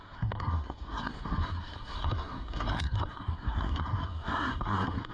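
Water splashing and sloshing along a surfboard's rail as it is paddled through the sea, with irregular thumps and knocks of water against the board, picked up close on a mouth-mounted action camera.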